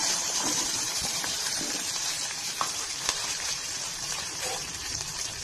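Chopped small onions and curry leaves sizzling in hot oil in a kadai: a steady hiss with a few sharp pops.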